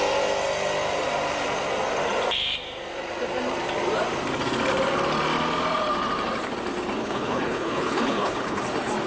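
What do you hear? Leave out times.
Street sound from a camcorder's own microphone: people talking and motor vehicle engines running.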